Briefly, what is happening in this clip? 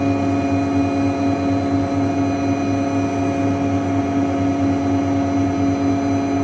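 1992 Reishauer RZ 362A gear grinding machine running with a steady hum made of several held tones.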